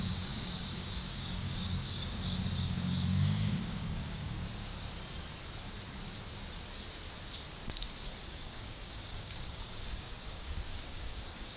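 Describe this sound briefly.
Insects shrilling steadily in high summer heat.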